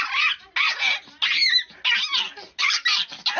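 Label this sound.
dog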